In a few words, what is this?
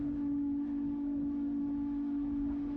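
steam whistle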